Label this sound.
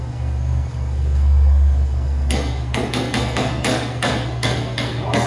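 kitchen utensils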